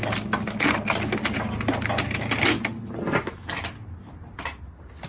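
Handfuls of metal star-drive screws rattling and clicking as they are picked out by hand, over a low steady hum that cuts out about three seconds in. After that, only a few scattered light knocks.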